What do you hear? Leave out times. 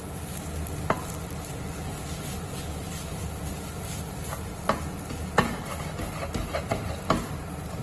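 A spatula stirring and tossing instant noodles with egg in a frying pan, with irregular taps and scrapes of the spatula against the pan over a light sizzle. A steady low hum runs underneath.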